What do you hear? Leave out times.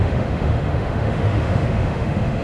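Double-stack container train's well cars rolling past, a steady low rumble of wheels on rail with an even rushing noise over it.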